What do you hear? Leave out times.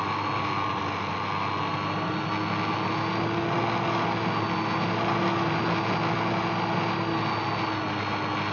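Motor and propeller of a radio-controlled model airplane, heard from the onboard camera, running steadily in flight. The pitch drifts slightly up and down as the throttle and airspeed change.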